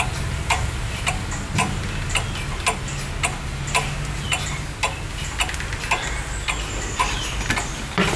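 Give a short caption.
Mauthe pendulum wall clock ticking with a steady, even tick-tock.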